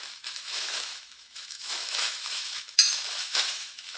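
Clear plastic packaging bag crinkling in irregular surges as it is handled, sharpest about three seconds in.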